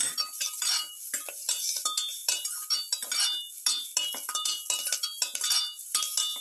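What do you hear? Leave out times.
Perforated metal spatula stirring and scraping against a metal pan of sautéing onions, tomato and curry leaves.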